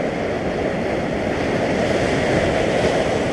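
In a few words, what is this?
ocean waves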